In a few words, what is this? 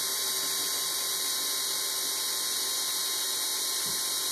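power drill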